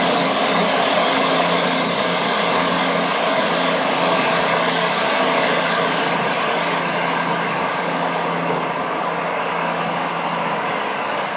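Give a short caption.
A train running through the station, heard from above.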